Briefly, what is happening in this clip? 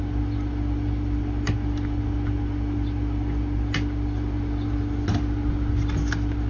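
Flush-cut snips clipping the excess leads of a newly soldered through-hole transistor on a circuit board.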